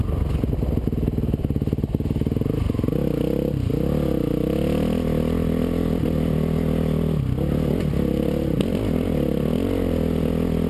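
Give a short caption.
Dirt bike engine running under load on a rocky trail, its pitch rising and falling as the throttle is worked.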